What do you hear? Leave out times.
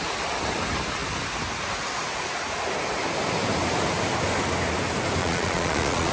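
Floodwater pouring over a low-head dam and churning through the standing waves below it: a steady rush of water.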